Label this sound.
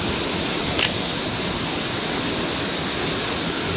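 ambient noise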